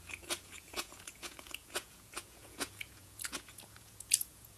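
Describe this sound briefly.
Close-miked mouth sounds of chewing a mouthful of rice with shrimp and scallops: many small, quick crunches, clicks and wet smacks. A plastic fork scrapes and taps the plate now and then.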